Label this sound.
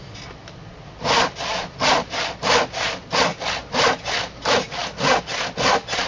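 handsaw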